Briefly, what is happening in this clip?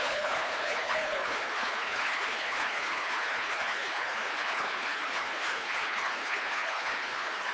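Audience applauding steadily.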